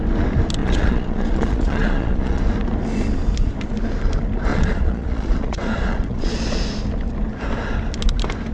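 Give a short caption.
Mountain bike ridden fast over forest singletrack, heard from a camera mounted on the bike: tyres on dirt and leaves with the bike rattling and clicking over bumps.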